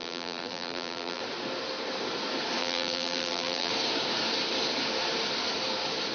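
Norfolk Southern diesel locomotive passing close by, its engine running with a steady hum that grows a little louder about one and a half seconds in.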